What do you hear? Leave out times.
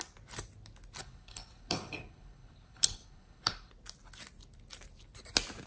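Hands squeezing and stretching soft metallic slime: sticky squelching with crackles and small pops of trapped air, coming in irregular bursts.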